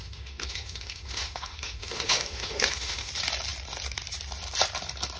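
Crinkling and rustling of a foil trading-card pack wrapper and of baseball cards being handled, with a few sharp clicks along the way.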